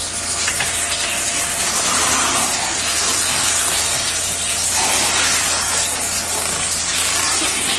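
Metal-spinning lathe: a hand-held spinning tool pressed against a rotating aluminium blank gives a steady hissing scrape that cuts off near the end, over a steady low hum.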